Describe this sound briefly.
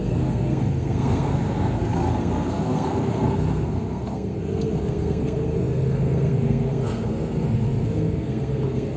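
Intercity bus cabin while on the move: a steady engine and road rumble heard from the front seat.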